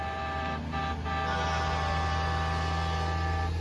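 A semi truck's air horn blowing one long steady blast, broken twice briefly about a second in, and cutting off shortly before the end. Under it runs the steady low rumble of the passing rig's diesel engine.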